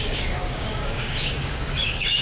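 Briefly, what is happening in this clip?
A flock of exhibition budgerigars chattering and chirping together, many short notes overlapping in a continuous aviary chorus.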